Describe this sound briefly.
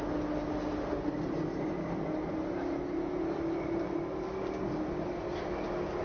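Danhai light rail tram running along its track, heard from inside the car: a steady rumble of wheels on rail with a motor whine.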